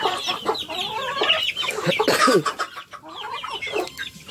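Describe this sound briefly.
Chickens clucking continuously while feeding.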